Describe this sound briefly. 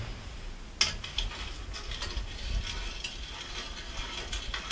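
Stainless steel screws being wound in by hand with a driver at a hydrofoil's mast-to-fuselage connection: faint, quick metal ticks, with a few sharper clicks.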